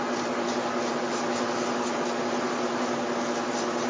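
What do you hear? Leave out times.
Dashi straight razor scraping through lathered beard stubble in runs of short, quick strokes with brief pauses.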